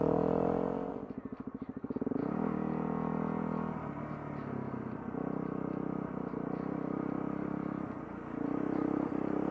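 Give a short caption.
Yamaha WR250R's single-cylinder four-stroke engine pulling away and riding on, its revs rising and falling through gear changes.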